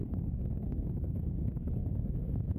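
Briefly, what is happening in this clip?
Indian V-twin cruiser motorcycle running steadily at highway speed, its engine rumble mixed with wind rushing over the microphone.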